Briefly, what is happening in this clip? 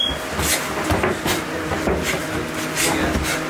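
Boxing gloves landing in sparring: a scattered, irregular run of sharp thuds and slaps, over a steady low hum.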